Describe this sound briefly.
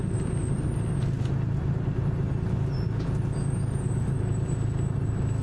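1982 GMC Fishbowl transit bus under way, heard from inside the cabin: its Detroit Diesel 6V71N two-stroke V6 engine running at a steady pitch with a thin high whine above it.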